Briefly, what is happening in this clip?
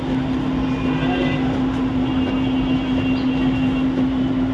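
Epson L3210 ink-tank printer running a photocopy: a steady motor hum with faint higher whines in stretches as the mechanism works.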